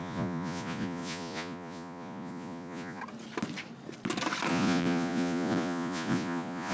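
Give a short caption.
Pickup basketball on an outdoor asphalt court: a basketball bouncing and sneakers scuffing and slapping on the asphalt, in scattered sharp knocks.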